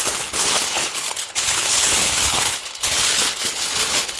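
Aluminium foil crinkling and crackling as a large sheet is rolled and squeezed by hand around a small foil figure, with brief lulls about a second and a half and three seconds in.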